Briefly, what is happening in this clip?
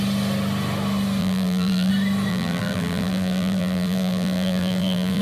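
1960s Ford pickup truck doing a burnout.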